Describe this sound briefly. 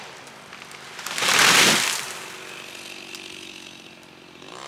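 Chainsaw revving up and down as a tall pine is felled.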